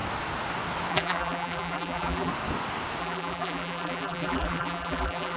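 Steady outdoor rumble of wind on the microphone mixed with a low engine drone, with two short sharp clicks about a second in.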